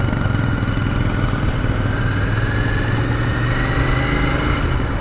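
Royal Enfield motorcycle engine running steadily, with a faint higher tone rising slowly in pitch from about one and a half seconds in.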